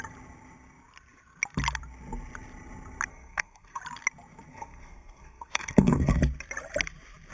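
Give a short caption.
Underwater sound: a steady low hum with scattered sharp clicks and knocks, and four loud low rushes of water.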